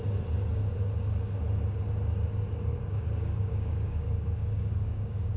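Boat diesel engine running steadily: a deep low rumble with a faint steady hum above it.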